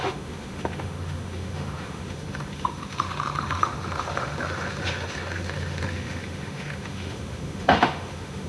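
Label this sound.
pouring liquid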